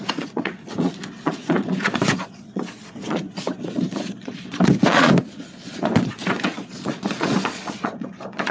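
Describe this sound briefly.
Irregular scraping, rubbing and knocking of things being handled close to the microphone.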